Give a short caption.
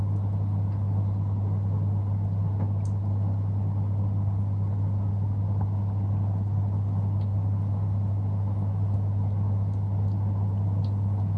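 Samosas deep-frying in hot oil, the oil bubbling with scattered faint pops and crackles over a steady low hum.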